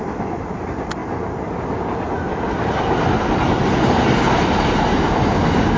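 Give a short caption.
Passenger train crossing a river bridge.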